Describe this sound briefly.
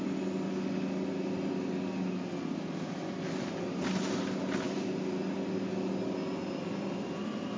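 Inside a TTC 2009 Orion VII NG diesel-electric hybrid bus on the move.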